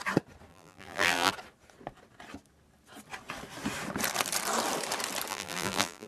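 Cardboard box flaps being pulled open and clear plastic bags of Lego bricks crinkling and rustling as they are tipped out of the box. Short rustles come near the start and again around a second in, followed by a longer stretch of crinkling.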